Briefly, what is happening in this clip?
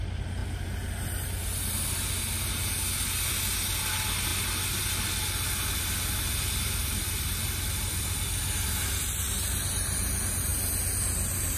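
Oxy-fuel cutting torch on a pipe beveler hissing steadily as it cuts a bevel into 10-inch schedule 80 steel pipe.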